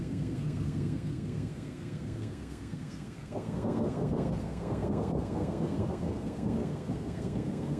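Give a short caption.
Deep rolling thunder over steady rain.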